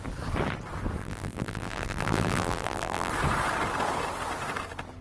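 Skis sliding and scraping over packed snow, a steady hiss that swells from about two seconds in and eases off near the end as the skier slows, with wind rumbling on the microphone.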